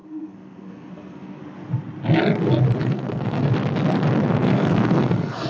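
Fishing boat getting underway: a low engine hum, then about two seconds in a loud rush of engine, water and wind as the boat speeds up, easing slightly near the end.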